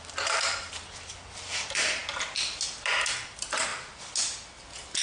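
About ten sharp metallic clinks and clanks, unevenly spaced, from tools and metal parts knocking against a 5.3 LS engine on an engine stand as it is worked on.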